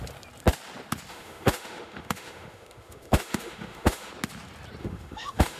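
Aerial firework shells bursting overhead: about nine sharp bangs at irregular intervals, some close together, over a steady crackling background. Near the end comes a brief burst of high, squealing pitched glides.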